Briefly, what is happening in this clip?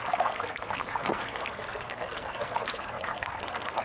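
Shallow creek running over rocks, with scattered knocks and splashes of boots wading through the water and stepping on stones.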